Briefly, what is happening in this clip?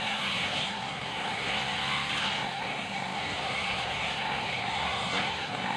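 Backpack brush cutter's small engine running steadily at high speed as the blade cuts through grass and weeds, with a few short sharp ticks where the blade strikes stems.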